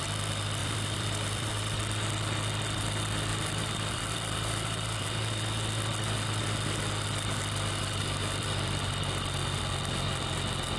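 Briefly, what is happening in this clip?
Motorcycle engine running steadily on the move, with wind and road noise on the camera.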